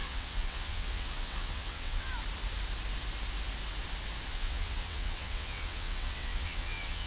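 Steady rain falling on a lake, with a few faint, short bird calls near the start and around two seconds in.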